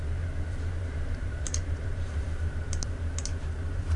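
A few sharp computer mouse clicks, two of them in quick succession about three seconds in, over a faint, steady low hum.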